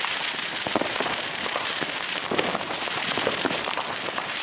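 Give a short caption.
Fireworks and firecrackers going off: a steady, dense crackling with frequent sharp bangs throughout.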